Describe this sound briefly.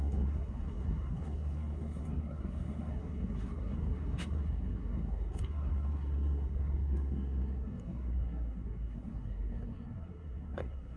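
Car engine and road noise heard from inside the cabin while driving: a steady low hum that shifts in pitch as the car speeds up and slows, with a few light clicks.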